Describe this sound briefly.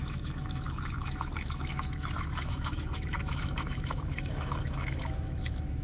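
Premixed 50/50 coolant pouring steadily from a plastic jug through a plastic funnel into a car's coolant reservoir, filling the cooling system. A steady low hum runs underneath.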